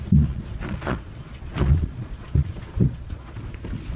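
Two cats wrestling on a rug: a handful of soft thumps and scuffles as their bodies and paws hit the floor, the loudest about a third of a second in.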